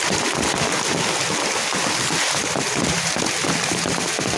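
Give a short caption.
Steady rain falling on rice plants and bamboo leaves.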